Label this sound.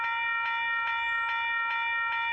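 crossing bell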